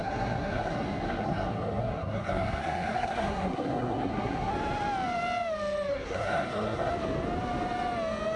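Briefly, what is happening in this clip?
ImmersionRC Vortex Pro FPV racing quadcopter's brushless motors and propellers whining, heard from the camera on board, the pitch rising and falling as the throttle changes through the flight, with a rough rushing noise underneath.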